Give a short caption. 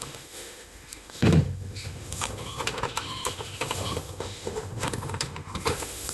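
Wooden beehive frame-assembly jig being taken apart: clicks and knocks as its metal latches are undone and a screwdriver levers off the tight end board.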